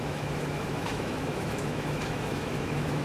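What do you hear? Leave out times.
Steady rain falling, with many scattered sharp drips ticking through it, over a low steady hum.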